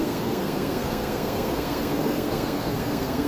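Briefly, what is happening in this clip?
Heavy rain pouring down on the station roof and platform, a loud, steady rushing.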